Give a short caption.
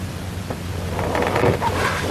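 Hand tools working on a bus seat's 5/8-inch floor bolts: a few separate metal clicks and knocks.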